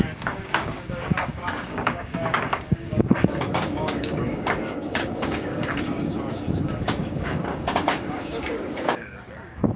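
Boots of several soldiers walking on the metal cargo ramp and floor of a CH-47 Chinook helicopter: irregular knocks and scuffs over steady background noise. The sound drops away about nine seconds in.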